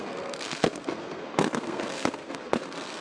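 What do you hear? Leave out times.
Consumer barrage cakes firing.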